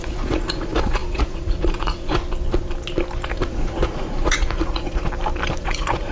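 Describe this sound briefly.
Close-miked chewing and crunching of a mouthful of catfish curry with pickled bamboo shoots, with many small wet clicks of the mouth and a few brief louder crunches.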